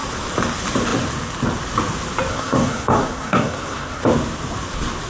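Ground pork and chopped onion sizzling in a stainless steel pan while a wooden spoon stirs them. The spoon scrapes and knocks against the pan in a string of irregular sharp strokes over a steady frying hiss.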